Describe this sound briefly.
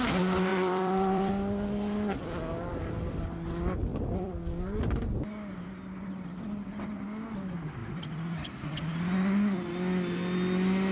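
Rally cars at full throttle on a gravel stage, beginning with a Škoda Fabia rally car. The engines rev hard and change pitch sharply several times as the cars shift gear and the footage cuts from car to car.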